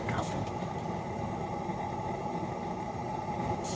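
Steady hiss and roar of a pressurized Coleman lantern burning in a small shelter, with a brief burst of higher hiss near the end.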